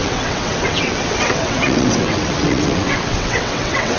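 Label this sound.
birds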